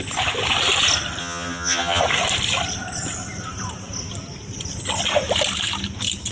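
Pond water splashing in irregular bursts, with quieter stretches between, as hands rinse cut pieces of fish in it.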